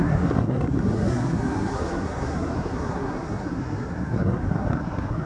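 Wind buffeting the microphone: a loud, uneven low rumble that eases off slightly in the second half, with a faint steady hiss above it.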